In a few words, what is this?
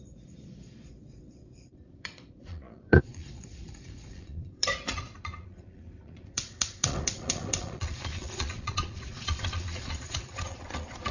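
whisk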